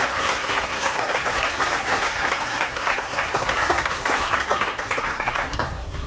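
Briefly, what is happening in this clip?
Roomful of people applauding.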